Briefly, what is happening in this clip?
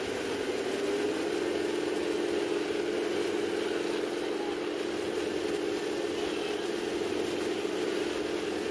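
A 1/16 scale RC tank's sound unit plays a simulated engine noise through its small speaker as the tank drives.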